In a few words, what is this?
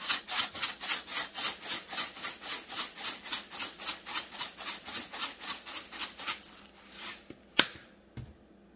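bag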